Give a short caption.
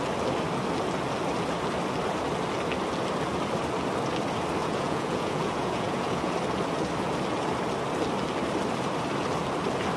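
Recorded rain ambience: a steady, even hiss of falling rain with no breaks or changes, used as the calm background track of a subliminal recording.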